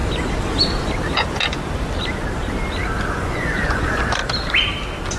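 Outdoor ambience with a steady low hiss, a few short bird calls and several sharp clicks or taps.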